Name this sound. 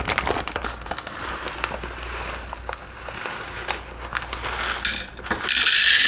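popcorn kernels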